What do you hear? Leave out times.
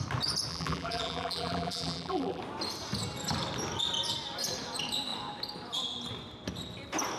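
Basketball game in a gymnasium: a ball dribbling on the hardwood floor with sharp repeated bounces, mixed with players' scattered shouts and calls in the echoing hall.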